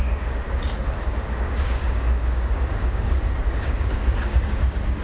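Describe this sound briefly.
Norfolk Southern freight train passing over a bridge: the diesel locomotives' engines and the steel wheels on the rails make a steady, heavy low rumble, with a few brief sharp clanks.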